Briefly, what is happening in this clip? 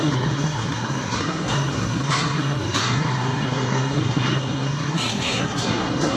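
Steady roadside traffic noise.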